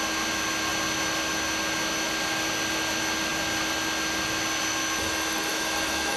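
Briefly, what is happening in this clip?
Milling machine running with an end mill taking slow cuts in half-inch aluminium plate: a steady machine whine with several held tones over the hiss of the cut.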